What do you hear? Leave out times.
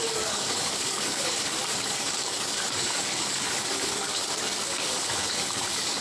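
Potato curry gravy bubbling at a steady boil in a pan on the stove, with a few light clicks scattered through it.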